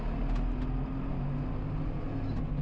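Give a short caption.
Farm tractor's diesel engine running steadily, its low pitch shifting slightly as the engine speed changes.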